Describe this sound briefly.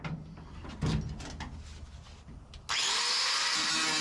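Angle grinder cutting the steel floor of an old pickup's cab.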